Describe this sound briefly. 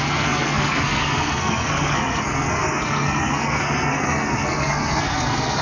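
Concrete mixer truck's diesel engine running steadily to turn the drum while wet concrete slides down the discharge chute into the form, a constant even rush of noise over a low engine hum.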